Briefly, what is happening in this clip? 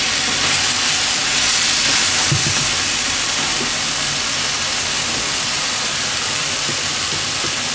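Shiitake, enoki and Japanese leek sizzling as they are stir-fried in a non-stick pan, a steady hiss.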